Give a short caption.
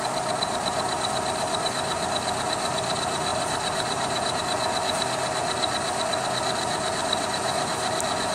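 Vertical milling machine running in low range.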